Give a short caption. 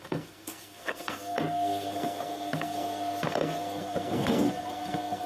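Cleaning a kitchen worktop: a cloth rubbing and wiping over the surfaces and round a toaster, with knocks and clatters as items are lifted and set down.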